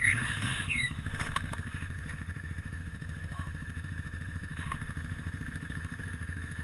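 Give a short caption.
Snorkeled ATV engine revving in repeated bursts, the pitch climbing and dropping, as the quad churns through deep mud.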